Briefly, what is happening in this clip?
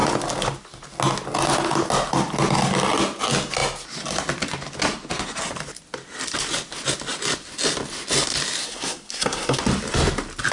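Cardboard shipping box being unpacked by hand: packing tape sliced and torn with a blade, cardboard flaps knocked and handled, and plastic air-pillow packing crinkling, with many irregular thunks.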